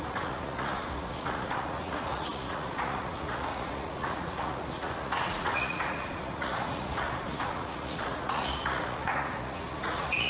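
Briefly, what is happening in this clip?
Table tennis ball being hit back and forth in a rally.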